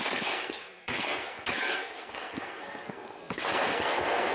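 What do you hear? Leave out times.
A string of rapid semi-automatic pistol shots, fired in quick pairs and strings, with the metallic clang of hit steel targets among them.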